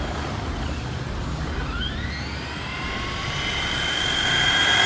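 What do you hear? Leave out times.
Tamiya Stadium Thunder 1/10-scale RC truck on a test run, its 540 brushed motor and gearbox whining and tyres hissing on asphalt.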